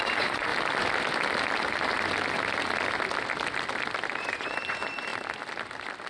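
Crowd applauding and clapping, with a couple of short whistles, fading out steadily toward the end.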